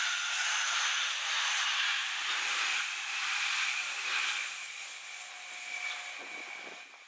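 Tobu limited express electric train passing close at speed: a rush of wheel and air noise with a steady high whine running through it, loudest over the first few seconds and fading as the train pulls away.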